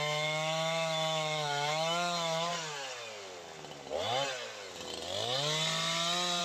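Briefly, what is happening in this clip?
Two-stroke chainsaw at full throttle ripping a red meranti log lengthwise.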